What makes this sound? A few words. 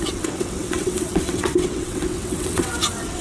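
water pouring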